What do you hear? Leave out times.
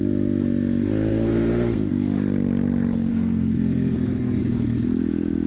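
Regulmoto Seven Medalist 150E pit bike's 150 cc single-cylinder engine running under way on a dirt road, its note rising and dropping several times with throttle and gear changes.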